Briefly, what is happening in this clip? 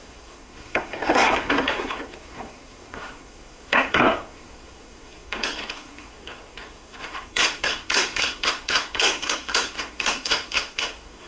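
Loose steel bolts, washers and nuts handled on a wooden board: a scraping rustle, a sharp metal clatter.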